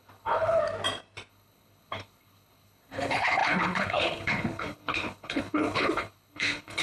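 Spoons and forks clinking and scraping on plates during a meal, with a child laughing and giggling from about two and a half seconds in.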